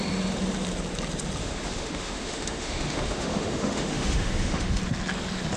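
Steady wind and sea noise on the microphone, with a low engine hum fading out about half a second in. A low bump of handling noise comes near the end.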